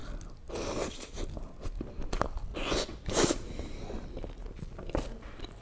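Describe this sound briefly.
Close-miked eating of a soft cream cake off a spoon: chewing, lip smacks and many sharp mouth clicks.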